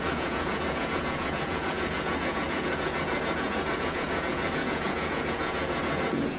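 Spirit box radio sweeping through stations, giving continuous rasping static chopped into rapid fragments, with a short dropout near the end.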